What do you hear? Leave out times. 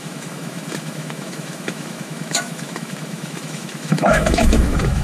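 Mostly quiet with a faint steady hiss and two light clicks from a cooking pot being handled.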